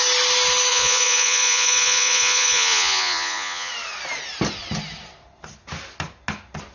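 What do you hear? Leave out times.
Compact trim router with a round-nose bit spinning up to a steady high whine and cutting a groove.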